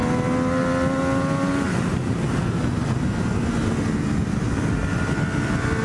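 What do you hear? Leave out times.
Triumph Daytona 675's inline-three engine pulling under acceleration.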